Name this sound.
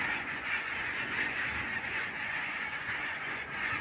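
geese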